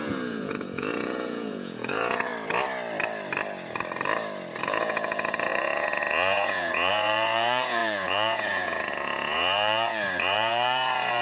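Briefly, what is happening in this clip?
Two-stroke chainsaw ripping a sengon (albizia) log lengthwise.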